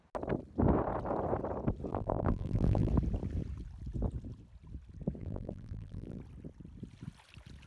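Wind buffeting the microphone in loud, uneven gusts, over small waves lapping at a pebbly shore. It starts abruptly about half a second in, after a short quiet stretch.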